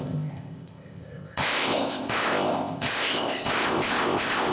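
A rapid string of semi-automatic pistol shots, starting about one and a half seconds in and coming roughly one every half second. Each shot echoes off the concrete walls of an indoor range.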